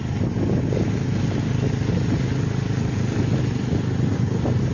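A vehicle engine running steadily, a continuous low drone with no change in pitch.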